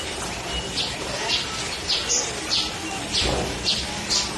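Short, high chirps repeating about twice a second, like a small bird calling over and over, above a faint steady background hiss.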